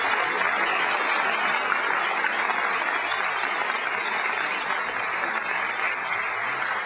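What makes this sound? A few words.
applause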